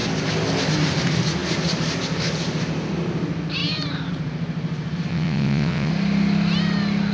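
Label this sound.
kitten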